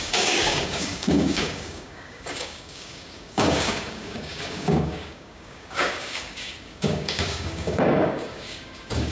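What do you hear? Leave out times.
Cardboard pieces of a cardboard cat house being pushed into their slots and pressed into place.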